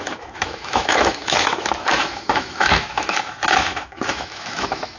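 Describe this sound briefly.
Small cardboard box being opened by hand: its flaps and inner cardboard insert scraping, rubbing and clicking irregularly under the fingers.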